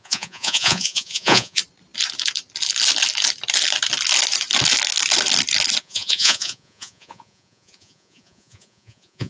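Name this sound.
pack wrapper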